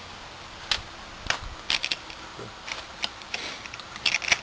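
Irregular sharp clicks and light metallic clinks of small parts handled by hand: the pistons and cylinder block of a Tuff Torq K66 hydrostatic motor kit. Several clicks come in quick succession near the end.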